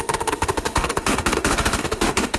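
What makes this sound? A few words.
car exhaust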